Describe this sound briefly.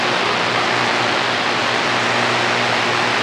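CB radio receiver putting out steady static with a low electrical hum running through it. The operator suspects the buzz comes from a newly fitted amplifier; plugging into a different outlet has not cured it.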